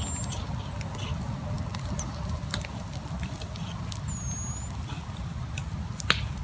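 Sticks burning in the centre of an upright-log stove, crackling with scattered sharp pops over a low steady rumble.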